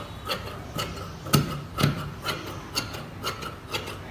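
Dressmaker's shears cutting through cloth, the blades closing with a sharp snip about twice a second.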